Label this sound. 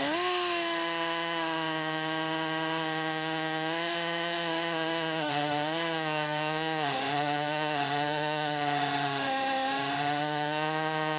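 chainsaw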